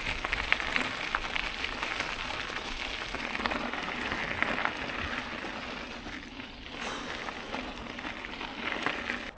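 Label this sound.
bicycle tyres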